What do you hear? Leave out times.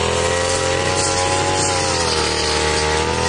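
Yamamax 338 Pro two-stroke backpack brush cutter engine running steadily.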